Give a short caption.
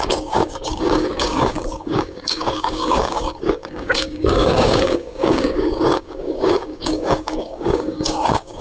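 A person biting and chewing a frosty block of ice: a dense run of crisp crunches.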